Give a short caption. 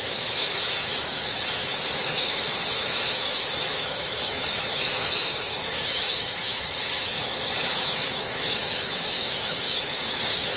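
Helicopter engine running steadily on the ground, a continuous hissing whine with no change in pitch.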